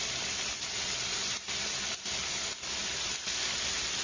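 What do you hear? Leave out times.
Thin slices of pork sizzling in hot oil in a stainless steel pan.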